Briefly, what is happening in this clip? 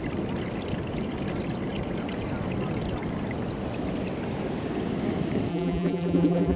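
Shallow seawater washing and trickling over coral rubble: a steady rushing wash of water.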